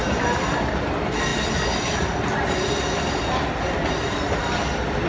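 Amtrak Acela Express trainset rolling past, a steady rumble of wheels on rail with a high, drawn-out wheel squeal over it.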